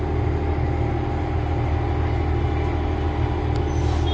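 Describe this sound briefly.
A steady low machine hum with a few faint clicks.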